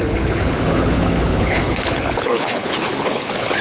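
Low rumble of street traffic and car engines that cuts off about two and a half seconds in, followed by faint voices and a few light clicks.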